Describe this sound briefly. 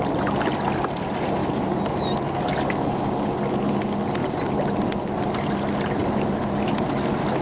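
Steady low mechanical hum, like an engine running, with light rain tapping over it.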